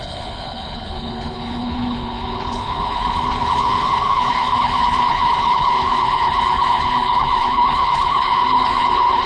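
Three-phase geared electric motor driving a permanent-magnet generator, running with a high whine that rises in pitch briefly at the start as the shaft speeds up. The whine then holds a steady pitch and grows louder over the next few seconds.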